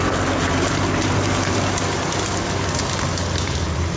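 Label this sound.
SUV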